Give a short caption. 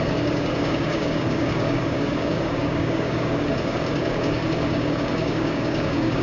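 Steady hum of a small motor, with a constant low drone and an even hiss that do not change.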